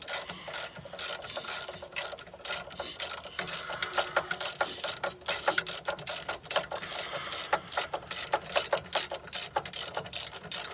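Hand ratchet wrench clicking as a bolt is turned, in runs of quick strokes with short pauses between them.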